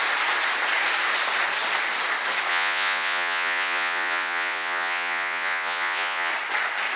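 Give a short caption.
Audience applauding.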